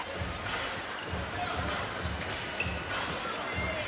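A basketball being dribbled on a hardwood court: a series of low thuds over the murmur of an arena crowd.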